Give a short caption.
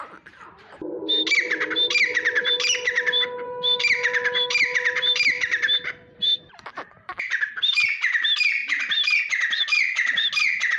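Grey francolin calling loudly.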